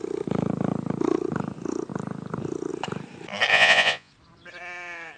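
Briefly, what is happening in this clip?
A run of cut-together animal sounds.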